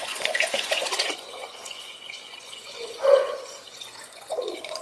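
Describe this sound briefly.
Water poured from a clay jug into a glass bowl, splashing in two spells.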